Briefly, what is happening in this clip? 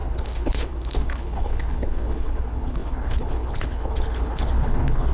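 Close-up chewing of sachima, a fried-dough snack: a steady run of small crunching clicks and mouth sounds over a low steady hum.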